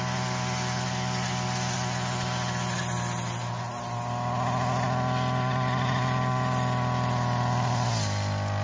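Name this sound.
brush cutter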